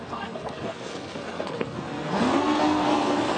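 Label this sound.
jet ski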